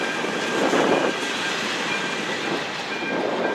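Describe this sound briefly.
Empty freight hopper wagons rolling past close by, with wheel clatter and a thin steady squeal.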